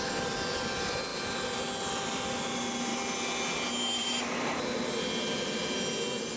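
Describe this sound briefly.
Sliding-table panel saw running and cutting birch plywood: a steady, loud whine of the blade in the wood.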